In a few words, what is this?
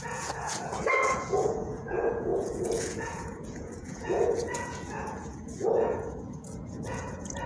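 dog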